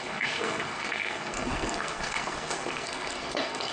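Hot oil sizzling and crackling steadily around a whole pompano shallow-frying in a wok, the fish already crisp on both sides. A few sharp clicks stand out, the loudest near the end.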